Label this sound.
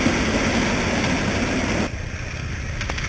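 steam locomotive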